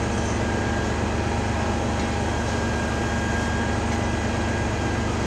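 Steady low engine drone with a faint steady whine above it, the sound of fire apparatus running at the fireground.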